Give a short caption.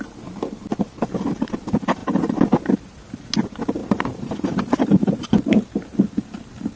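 Close handling noise of a circuit board and plastic housing: irregular rustling and scraping with small clicks as wire connectors are pushed into their sockets.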